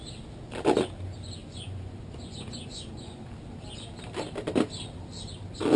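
A few short crackling rustles, about a second in, twice in quick succession near four and a half seconds, and again near the end: cohesive vet wrap being pulled off its roll and wrapped around a dog's paw. Small birds chirp over and over in the background.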